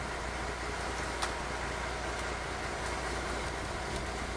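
Fishing boat's engine running steadily at sea, a constant low drone with wind and water noise over it.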